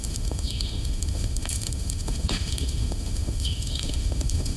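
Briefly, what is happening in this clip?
Wood fire burning with a steady low rumble and frequent small crackles, and three sharp, louder pops from the burning logs.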